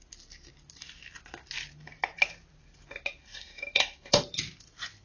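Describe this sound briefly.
Sticky orange clear slime pulled out of a metal tin by fingers: a run of small wet clicks and crackles.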